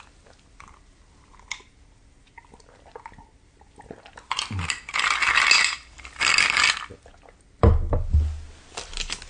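Two loud crinkly, crunchy bursts about four and a half and six seconds in, then a single dull thump about seven and a half seconds in. Near the end a paper fast-food biscuit wrapper is folded with softer crinkling.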